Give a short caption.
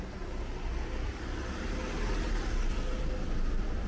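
A white panel van driving past at close range.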